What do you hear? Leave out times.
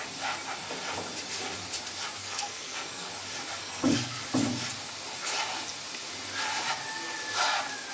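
Hands rubbing and rolling damp semolina against a dish to form berkoukes grains.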